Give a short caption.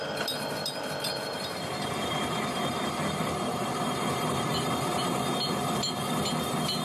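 Metalworking machinery running steadily.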